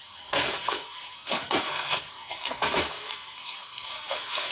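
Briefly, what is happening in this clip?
Irregular sharp knocks and snaps as a person climbs the trunk of a banana plant.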